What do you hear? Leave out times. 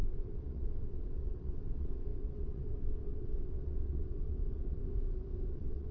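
Steady low rumble of a car's engine and tyres heard from inside the cabin while driving.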